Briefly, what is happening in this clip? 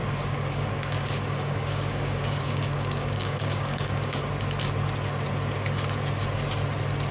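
Sheet of paper rustling and crinkling between the fingers as it is creased and folded into an origami crane, with scattered small crisp clicks, over a steady low hum.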